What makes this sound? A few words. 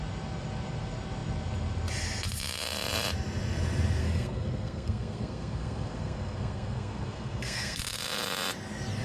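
welder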